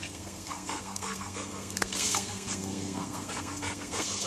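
Large black dog panting steadily, heard close up, over a steady low hum.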